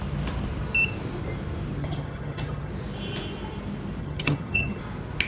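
AR932 coating thickness gauge giving two short high beeps, about a second in and again near the end. Just before the second beep its probe clicks down onto the steel calibration plate, and another click follows as it is lifted.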